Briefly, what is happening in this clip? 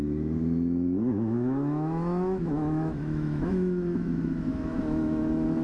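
Kawasaki Z900's inline-four engine under way, heard from the rider's seat. The note falls as the bike slows.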